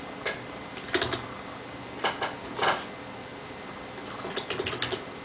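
Keystrokes on a computer keyboard: a few separate key clicks in the first three seconds, then a quick run of about half a dozen keys a little after the middle.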